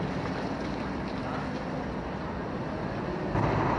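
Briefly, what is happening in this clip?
Steady drone of heavy engines running, a low hum over a rushing noise, at a large fire.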